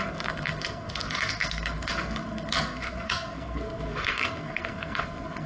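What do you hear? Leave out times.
Small clear-plastic parts of a clockwork toy car's mechanism being pried apart and handled with a small screwdriver: irregular plastic clicks, taps and scrapes.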